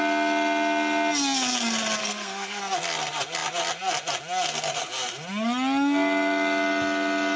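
Small DC motor of a homemade chilli cutter whining steadily. About a second in, a green chilli is pushed into the spinning blade: the whine drops in pitch under the load, with irregular chopping for several seconds. The motor then speeds back up to its steady whine, and is loaded again by the next chilli right at the end.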